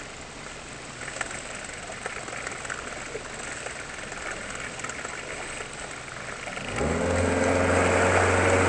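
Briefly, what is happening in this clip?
Boat outboard motor ticking over quietly under steady water noise.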